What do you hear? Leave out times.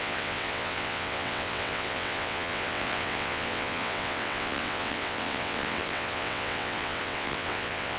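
Steady, even wash of sea waves, with little rise and fall.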